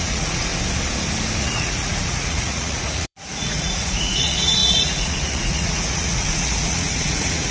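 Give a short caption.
Street traffic driving through floodwater: a steady wash of motorbike and scooter engines and water noise.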